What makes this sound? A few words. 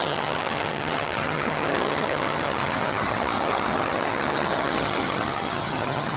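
sea waves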